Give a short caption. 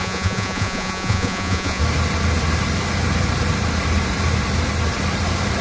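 Car engine idling, a steady low hum that does not change.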